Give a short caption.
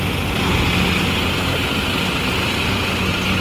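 Cars driving off a chain ferry's ramp over a steady low engine hum.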